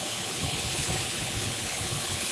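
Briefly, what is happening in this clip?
Small CNC router's spindle running with a steady whine and hiss while it taps threaded holes in a metal bar.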